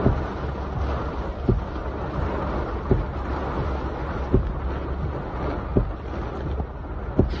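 Steady rush of storm wind and rain heard from inside a moving car, with a regular low knock about every second and a half.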